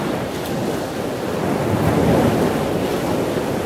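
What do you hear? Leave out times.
Wind buffeting the microphone.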